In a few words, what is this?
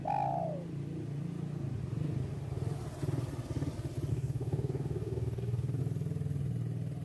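vehicle engine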